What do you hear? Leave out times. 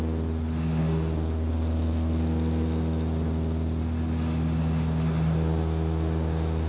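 Turboprop airliner's engine and propeller at takeoff power, heard from inside the cabin during the takeoff roll and liftoff: a steady, loud deep drone with a slow, regular swelling beat.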